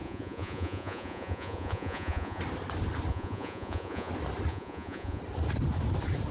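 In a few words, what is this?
wind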